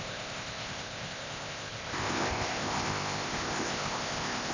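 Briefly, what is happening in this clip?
Mountain stream rushing over rocks and small falls.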